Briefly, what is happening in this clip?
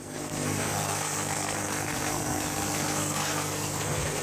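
Home-built vacuum tube Tesla coil switched on, its spark discharge giving a loud steady buzzing hiss over a low hum.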